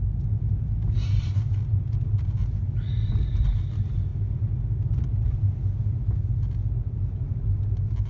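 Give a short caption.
A car driving.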